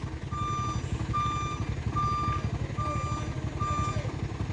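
Truck's reversing alarm beeping, one steady tone roughly every 0.8 seconds, over the low rumble of its engine, as the truck backs up after failing the climb; the beeps stop about four seconds in.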